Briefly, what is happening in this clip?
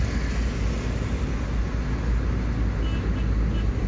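Steady low wind rumble on the microphone, with road and engine noise from travelling along a highway among cars and scooters.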